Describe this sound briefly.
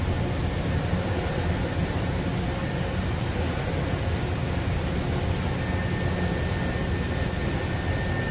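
Pietro Carnaghi ATF-14 TM CNC vertical turn-mill center running under power: a steady hiss over a low hum.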